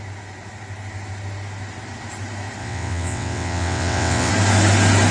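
Diesel-hauled freight train approaching and passing: the locomotives' engines and the wheels on the rails grow steadily louder, reaching full volume as the locomotives go by about four and a half seconds in.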